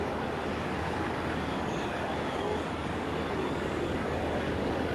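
Steady, dense city street noise: cars, taxis and buses moving through an intersection, mixed with the murmur of pedestrians crossing.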